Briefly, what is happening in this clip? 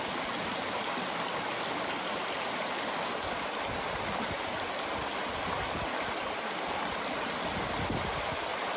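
Shallow river running over rocks and gravel, a steady rushing and babbling of water through a small riffle. A few brief low bumps cut in.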